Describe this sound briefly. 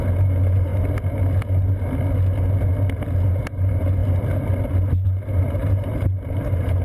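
Wind and road vibration picked up by a GoPro Hero 2 mounted on a moving bicycle's seat post: a loud, steady low drone with no breaks.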